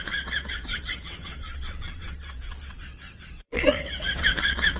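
Rapid, high-pitched snickering laughter in quick short bursts, about five a second. It breaks off briefly about three and a half seconds in and starts again.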